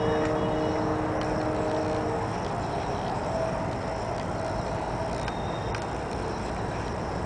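Outdoor field ambience with a steady high insect drone, with a faint held tone for about two seconds near the start and a few faint clicks.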